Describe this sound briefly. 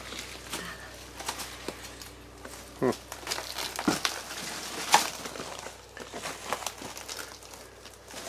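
Slow footsteps and the crunch and rustle of debris underfoot in a small room.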